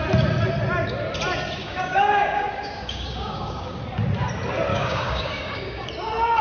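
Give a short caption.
Basketball being dribbled on a hardwood gym floor, with the chatter of many spectators' voices echoing in a large gymnasium.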